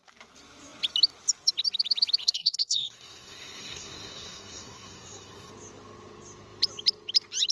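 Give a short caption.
European goldfinch singing: bursts of rapid, high, tinkling twitters and trills.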